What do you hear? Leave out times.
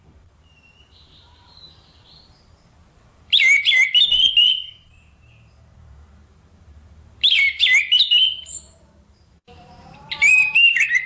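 Orange-headed thrush singing.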